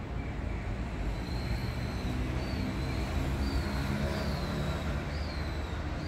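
Steady low rumble of road traffic in the city around the park. From about one and a half seconds in, a small bird gives a short high chirp about once a second.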